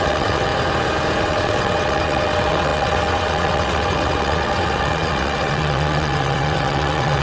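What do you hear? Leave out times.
Self-loading concrete mixer's diesel engine running steadily, its note shifting now and then as the mixing drum assembly swings round.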